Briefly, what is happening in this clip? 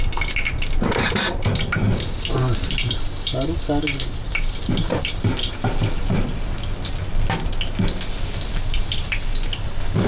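Heavy rain falling: a steady hiss, with many separate drops and drips striking close by.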